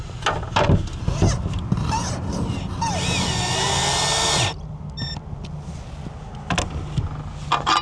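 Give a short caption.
Cordless drill driving a screw through a small metal bracket into wood.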